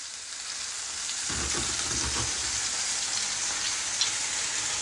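Steady hiss of heavy rain, with a short low rumble about one and a half seconds in.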